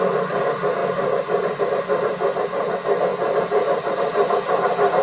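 Large-scale garden-railway model train running along its outdoor track, a steady pulsing mechanical sound from the running locomotive and wheels on rail.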